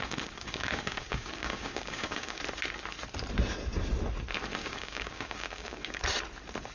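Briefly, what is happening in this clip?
Hands crushing and crumbling blocks of gym chalk into a heap of chalk powder: a continuous run of irregular crunches and crackles with soft powdery scrunching, and a low thud now and then.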